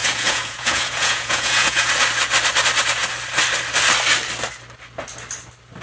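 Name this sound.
pocketknife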